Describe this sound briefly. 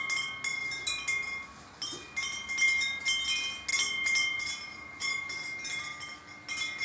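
Aluminium tube wind chime with an owl-shaped top, its tubes struck irregularly by the clapper and ringing on in overlapping tinkling tones.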